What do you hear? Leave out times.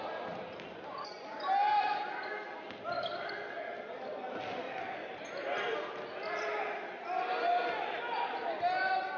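Basketball game in a reverberant gymnasium: players and spectators calling and shouting, with a basketball bouncing on the hardwood floor.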